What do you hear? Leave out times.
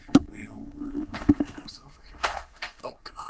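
Handling noise from a handheld microphone being moved.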